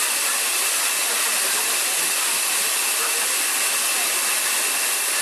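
Steady, loud rushing air noise with a thin, constant high whine running through it.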